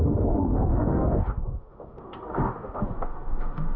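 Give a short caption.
A diver drops off a boat into the sea: a sharp splash of entry.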